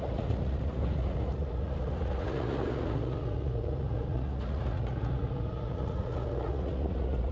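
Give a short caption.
Motorcycle engines running steadily: a Suzuki V-Strom 650 V-twin with a Yamaha XT250 single alongside.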